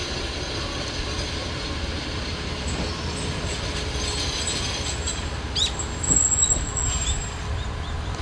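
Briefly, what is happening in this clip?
Noto Railway NT100 diesel railcar moving slowly along a station platform, its engine rumbling low and steady.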